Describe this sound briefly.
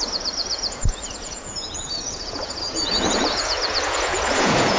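Outdoor ambience of small birds chirping in quick, high trills over a steady hiss. Three louder rushing swells rise and fade along the way.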